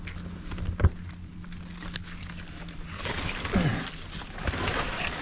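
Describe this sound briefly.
Husqvarna T542i battery top-handle chainsaw cutting into a poplar limb.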